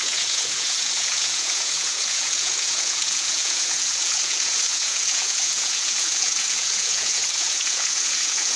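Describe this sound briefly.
Low-flow waterfall: thin streams of water falling free from a cliff and spattering onto rocks below, a steady splashing hiss without roar. The flow is low because the river is nearly dry.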